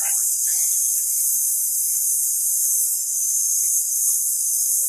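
Angle grinder with an abrasive disc cutting into a forged steel axe blank: a steady high hiss.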